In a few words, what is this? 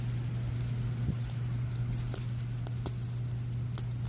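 plastic capsule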